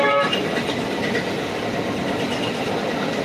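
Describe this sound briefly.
Steady rumble of passing vehicles.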